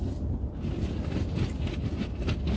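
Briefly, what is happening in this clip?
Water bubbling in a bong as smoke is drawn through it.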